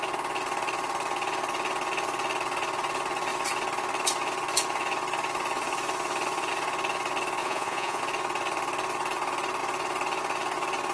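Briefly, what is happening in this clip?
Film projector running: a steady whirring hum with several fixed tones, and a few faint clicks scattered through.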